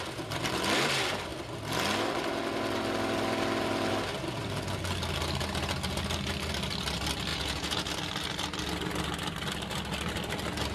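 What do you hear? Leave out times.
Chevy V8 mud truck engine running through open headers: a steady idle.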